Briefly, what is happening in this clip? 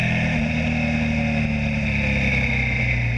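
Suzuki SV V-twin motorcycle engine under way on a winding descent, its revs climbing and dropping again several times as it pulls out of bends and rolls off into the next. A steady rush of wind runs underneath.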